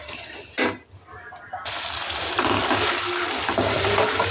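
Soya chunks in sauce sizzling in a hot non-stick pan while a wooden spatula stirs and scrapes them. There is a single knock about a second in, and the steady sizzle starts suddenly about two seconds in.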